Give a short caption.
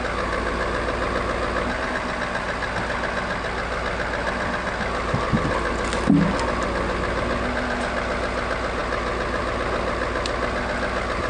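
Scania R580 V8 diesel truck engine running steadily.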